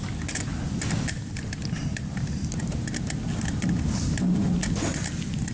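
Irregular small clicks and taps of a screwdriver and wire ends being worked into the screw terminals of a battery-management controller board, over a low steady room hum.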